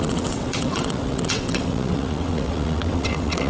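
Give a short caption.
Steady low mechanical hum.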